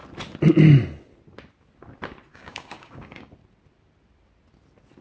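Paper rustling and crinkling as instruction sheets are handled, in short scattered bursts that die away about three and a half seconds in. A man's short wordless hum sounds about half a second in, and it is the loudest sound.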